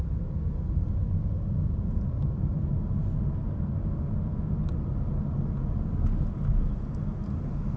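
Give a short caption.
Car driving on a winding road, heard from inside the cabin: a steady low rumble of tyres and engine.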